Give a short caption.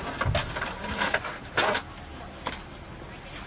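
Airliner cabin during boarding.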